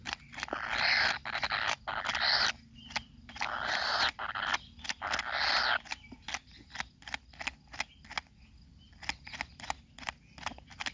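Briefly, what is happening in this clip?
Kingfisher chicks in the nest giving a series of harsh rasping calls.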